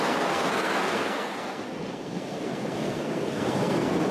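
Gulf of Mexico surf washing on the beach, with wind buffeting the microphone. The wash eases off about one and a half seconds in and builds up again near the end.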